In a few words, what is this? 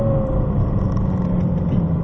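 car engine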